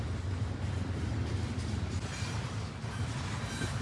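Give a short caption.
Diesel freight locomotive's multi-chime air horn blowing four blasts.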